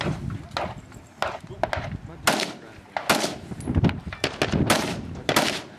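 Rifle fired in a rapid string of about a dozen shots at an uneven pace, roughly two a second, each shot followed by a short ringing tail.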